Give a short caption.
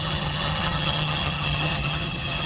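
Quadcopter's electric motors and propellers whining steadily, heard from the camera mounted on the craft, over a broad rushing noise.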